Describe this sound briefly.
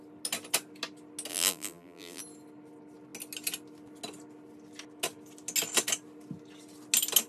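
Ceramic mugs, plates and bowls clinking and knocking against the wire rack of a dishwasher as it is loaded by hand: a rapid, irregular series of clicks and clatters.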